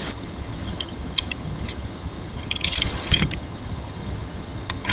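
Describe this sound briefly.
Light clicks and small metallic taps of polished brass blowtorch valve parts being handled and fitted onto a steel spindle, scattered and irregular.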